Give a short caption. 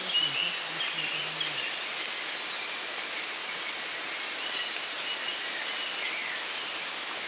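Steady rain falling on a surface.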